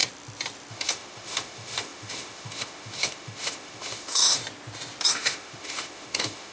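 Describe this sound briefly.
Metal clinks, taps and scrapes of a wrench and hands on a chrome-plated sink P-trap as its slip nuts are loosened.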